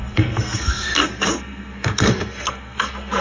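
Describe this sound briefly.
Toys and objects being handled and set down on a tabletop: a string of irregular knocks and clicks, among them a plastic building block placed on a board book.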